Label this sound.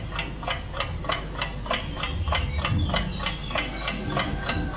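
alarm clock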